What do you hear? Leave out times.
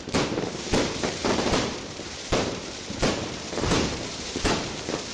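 Aerial fireworks going off in quick succession: many loud bangs and pops overlapping.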